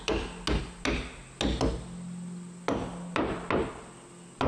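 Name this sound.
hammer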